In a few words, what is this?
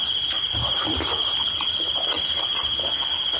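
insects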